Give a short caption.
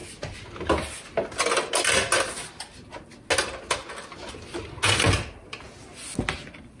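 Kitchen handling sounds: an irregular series of knocks, thuds and short clatters as things are moved and set down.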